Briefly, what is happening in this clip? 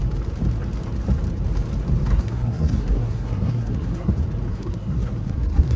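Rain hitting a moving car, heard from inside the cabin, over a steady low rumble of tyres on the wet road and wind.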